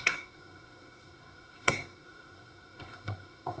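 A metal fork clicks and scrapes against a ceramic plate a few times at the start as it cuts a bite of fish. After that there is only faint room tone.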